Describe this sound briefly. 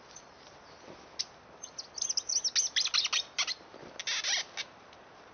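Plastic stretch wrap crackling and rustling as it is pulled off the roll and wound around a wooden pole frame, in short loud bursts.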